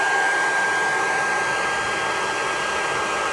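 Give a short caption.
Hand-held hair dryer blowing continuously, pushing wet acrylic paint across a canvas: a steady rush of air with a high motor whine, its tone wavering slowly as it moves.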